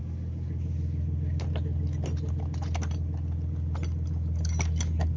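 Small metal carburetor parts clicking and clinking as they are handled and fitted together, with a quick cluster of clinks near the end, over a steady low hum.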